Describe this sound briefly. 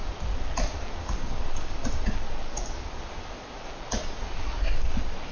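Typing on a computer keyboard: irregular, uneven key clicks over a steady low rumble.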